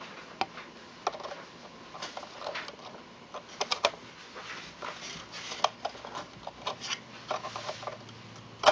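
Irregular scratching, scraping and clicking inside a wooden cuckoo clock case as a tool works among the movement and wires, with a sharp knock near the end.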